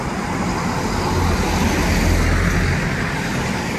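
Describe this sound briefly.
City street traffic.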